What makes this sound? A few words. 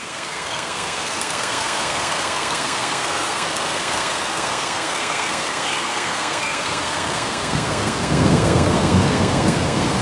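thunderstorm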